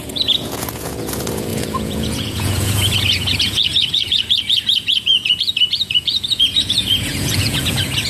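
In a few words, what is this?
bulbul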